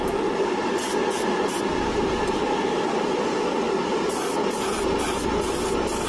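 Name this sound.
airbrush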